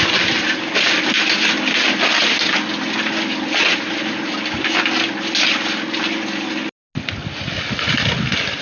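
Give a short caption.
Paper pinwheels crinkling and rustling as they are folded and handled, with many quick sharp crackles, over a steady low hum.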